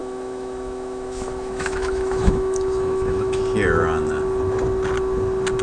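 A steady hum from a powered-up Philips 922 vacuum-tube radio on the bench, with a faint voice over it and a thump about two seconds in.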